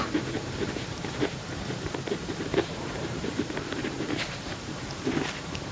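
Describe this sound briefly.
Pen scratching on journal paper in short, irregular strokes over a steady hiss.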